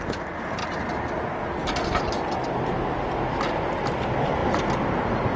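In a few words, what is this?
car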